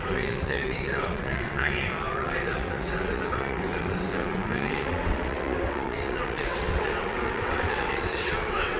Jacksons Ln, Scarborough, UK - gold cup 2022 ... 600s practice ...
the steve henshaw gold cup 2022 ... 600s practice group one then group two ... dpa 4060s clipped to bag to zoom h5 ...